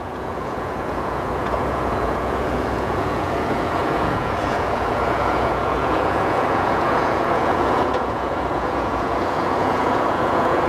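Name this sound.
boat engine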